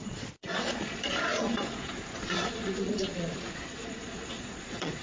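Food sizzling in a metal frying pan over a wood fire while a utensil stirs and scrapes it round the pan, with a sharp metal clink near the end. A brief silent gap comes just after the start.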